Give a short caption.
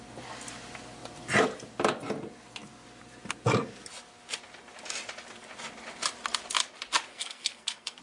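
Metal tool knocks and clicks as adjustable wrenches work the brass flare nuts on a mini-split's copper refrigerant lines.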